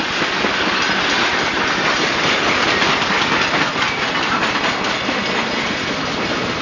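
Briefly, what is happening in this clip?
Freight cars of a Union Pacific mixed freight train rolling past at steady speed, their wheels running on the rails with a steady rolling noise.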